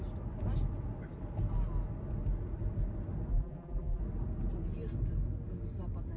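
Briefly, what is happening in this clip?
Steady low road rumble inside a moving car's cabin, the tyre and engine noise of driving along, with a few faint short clicks scattered through it.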